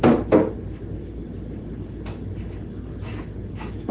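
A sheer curtain being gathered onto a wooden rod: two quick, loud rustling knocks of fabric and wood close together near the start, then faint handling sounds.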